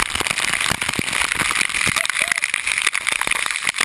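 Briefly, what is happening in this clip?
Waterfall water pouring and splashing directly onto a waterproof camera housing: a loud, steady rush thick with the crackle of drops striking the case.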